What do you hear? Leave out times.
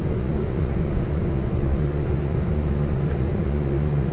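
Airbus A319 cabin noise while taxiing after landing: a steady, loud rumble of the jet engines at idle and the rolling aircraft, with a steady hum.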